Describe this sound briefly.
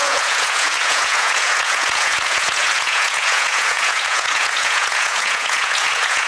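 Concert hall audience applauding steadily, a dense sustained clapping.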